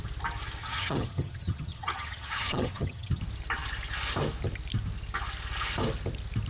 Soundscapes > Other
The sound of a water pump at a spring going up Gnipen in Switzerland. Recorded on 28 April 2026 with Clippy Em272s.